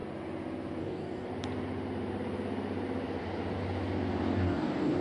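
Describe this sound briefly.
An engine running steadily at idle.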